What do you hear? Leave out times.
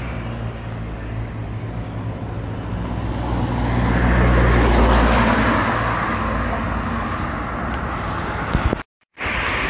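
A motorcycle passes close by.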